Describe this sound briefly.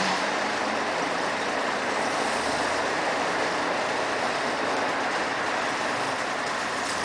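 Inside a 1996 Scania CN113CLL city bus, its 11-litre diesel engine running.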